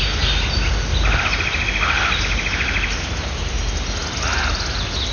Forest Day Atmos
Forest with birds - Atmosphere
Recorded with:
Rode NTG3
Tascam DR40X
If you use this. Please tag me!